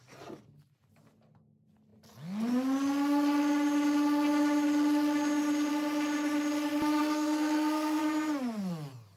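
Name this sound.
orbital sander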